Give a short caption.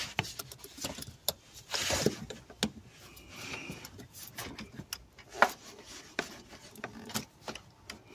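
Irregular clicks, clinks and scrapes of hand tools and metal parts being handled while a part is worked back into place in a car's engine bay.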